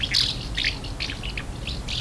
Rte de Rocheret, Saint-Offenge, France - nid d'hirondelles
Près d'un nid d'hirondelles sous un toit, c'est la campagne, passage d'un engin agricole.